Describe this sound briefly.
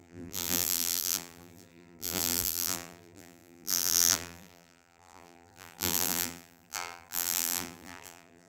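Electric arc welding on steel.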